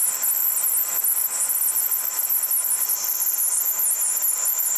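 Manual Colchester lathe running with a cutting tool turning a Delrin part: a steady machine hum under a high, wavering hiss from the cut.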